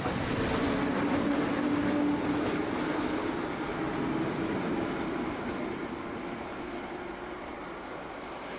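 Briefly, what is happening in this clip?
S-Bahn push-pull train of x-Wagen coaches with a class 143 electric locomotive passing close by and pulling away, wheels clicking over the rail joints.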